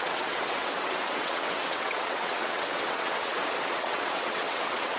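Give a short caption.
Heavy rain falling steadily: an even, unbroken hiss with scattered distinct drop ticks.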